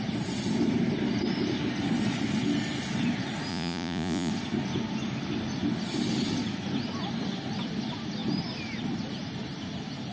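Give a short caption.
A low rumble of a distant vehicle that slowly fades, with birds chirping now and then.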